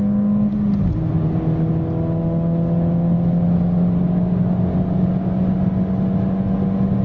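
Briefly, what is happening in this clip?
Cabin sound of a 2016 Ford Fiesta ST's 1.6-litre turbocharged four-cylinder accelerating hard in the upper gears.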